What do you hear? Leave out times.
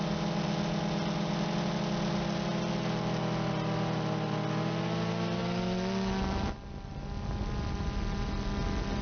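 Multirotor drone's motors and propellers buzzing, heard through its onboard camera.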